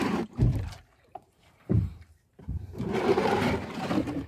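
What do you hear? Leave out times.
Small boat being worked along to the next fish trap: two stretches of rustling, sloshing noise with two dull knocks between them.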